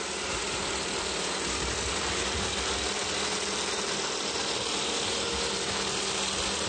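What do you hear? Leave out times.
Robot vacuum cleaner running on a tile floor.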